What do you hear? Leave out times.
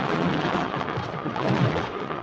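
Hand-to-hand fight in a train compartment.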